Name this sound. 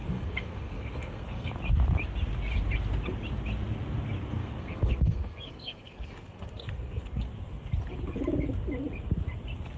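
chicken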